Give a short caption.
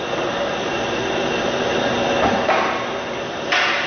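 Monarch 32 NN engine lathe (46-inch swing, 30 hp main motor) running with a steady mechanical hum, broken by three sharp metallic clunks as the headstock gear levers are shifted.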